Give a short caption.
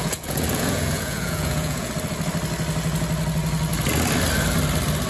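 1955 Harley-Davidson Panhead V-twin engine, with ported heads and an Andrews cam, kick-started on its first start after a fresh build.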